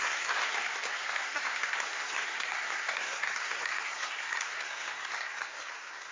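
Audience applauding: dense, steady clapping from many hands that dies down slightly near the end.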